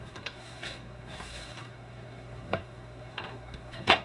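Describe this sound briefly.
Metal tongs clicking and scraping against the nonstick cooking pan of a Ninja Foodi XL grill as air-fried chicken wings are pried loose and lifted out. The wings are sticking to the unoiled pan. Scattered clicks.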